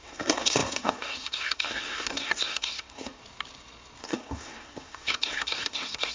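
Hands rummaging in a cardboard box: irregular rustling and scraping of cardboard and cloth, with small clicks and knocks, as microfiber towels are pulled out, easing off for a moment about halfway through.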